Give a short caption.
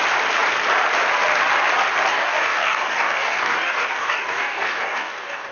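Studio audience applauding steadily.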